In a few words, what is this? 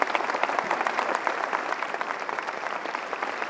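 applause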